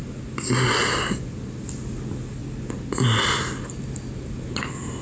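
Two short, breathy vocal sounds from a person close to the microphone, about half a second in and again some two and a half seconds later, over a steady low hum.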